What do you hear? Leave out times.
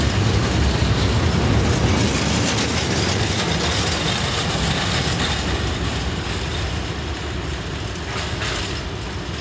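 Empty KSAA log wagons of a freight train rolling past, their wheels clattering over the rails with recurring bursts of higher-pitched rattle.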